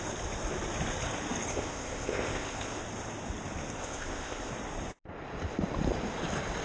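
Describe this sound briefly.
River water rushing around an inflatable whitewater raft, with wind buffeting the microphone and a few light knocks.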